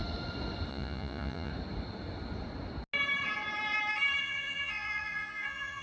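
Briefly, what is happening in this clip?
Bombardier Flexity tram rolling through a curve: low rumble of the car on the rails with a steady high wheel squeal.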